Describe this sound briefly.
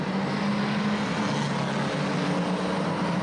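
Engines of a pack of banger race cars running together round the track, many motors merging into one loud, steady drone.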